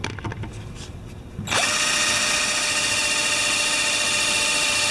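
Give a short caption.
Power drill running steadily as a steel bit bores into aluminium, with oil on the cut.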